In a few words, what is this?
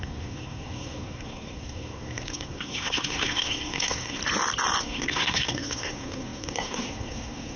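mud squelching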